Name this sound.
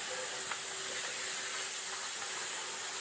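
steam locomotive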